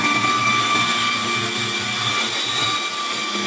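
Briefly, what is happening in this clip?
CNC wood lathe running, its motor-driven cutter head working a spinning wooden blank, with a steady high whine over the machining noise.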